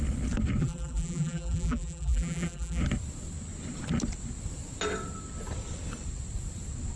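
Low rumble of wind on the microphone with about five sharp knocks and taps, handling noise as a small northern pike is held in the hand.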